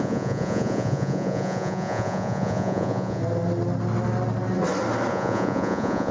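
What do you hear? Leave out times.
Ferrari V12 race car engines from the XX programme idling.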